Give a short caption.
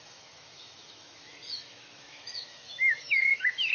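A songbird singing.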